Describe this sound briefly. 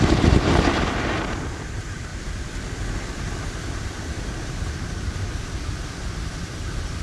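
Red Delight mushroom firework fountain going off.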